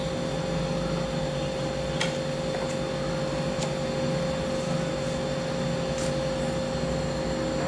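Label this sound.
hum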